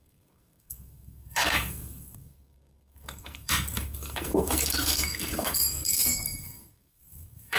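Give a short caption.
Irregular clatter of a chainsaw being taken apart by hand on a workbench: plastic housing and metal parts knocking and clinking, tools set down on the bench, in bursts with short pauses.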